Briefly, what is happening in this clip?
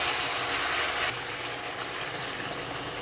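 Kitchen cooking sounds.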